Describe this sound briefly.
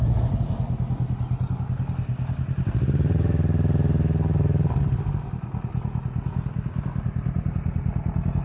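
Kawasaki Z650 parallel-twin with an aftermarket Akrapovič exhaust approaching, its engine note building from faint to loud.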